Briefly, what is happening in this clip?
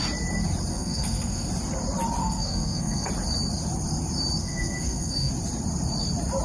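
Night insects, crickets, chirping.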